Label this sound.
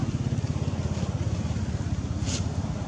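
engine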